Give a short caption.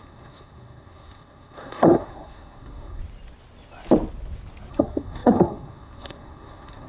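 Wooden clunks and knocks as maple slabs and 4x4 spacer boards are set down and shifted on a stack.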